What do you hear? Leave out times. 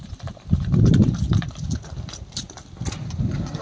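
Dairy cows mooing.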